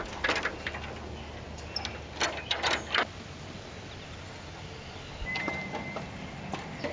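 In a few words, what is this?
ladder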